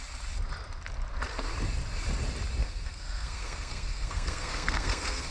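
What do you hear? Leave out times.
Mountain bike ridden down a wet trail, heard from a helmet or bike-mounted action camera: loud wind buffeting the microphone and a rushing rumble, with irregular knocks and rattles from the bike over rough ground.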